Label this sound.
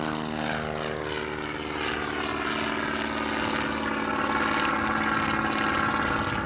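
propeller airplane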